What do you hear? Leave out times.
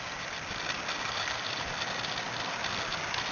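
HO-scale model trains running on the layout.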